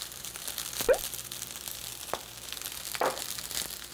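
Wooden spatula stirring fried rice in a nonstick frying pan: soft rustling of the rice, with two short, sharp scrapes of the spatula, one about a second in and one about three seconds in.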